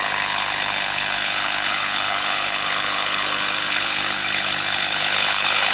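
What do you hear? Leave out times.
Philips BF401A valve radio's loudspeaker giving a steady low mains hum, a stack of buzzing tones, under a hiss of static with no station tuned in. The hum is ripple on the audio valve's supply that an added filter has not cured.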